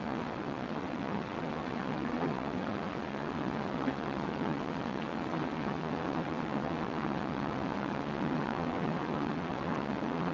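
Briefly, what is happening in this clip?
Heavy rain falling steadily: a dense, even hiss with no breaks or separate claps.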